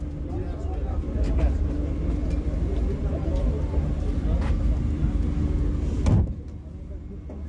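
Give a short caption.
Car-market background.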